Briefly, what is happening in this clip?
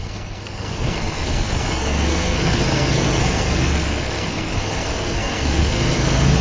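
Zigzag embroidery sewing machine running fast, stitching a satin-stitch leaf with a rapid, steady clatter.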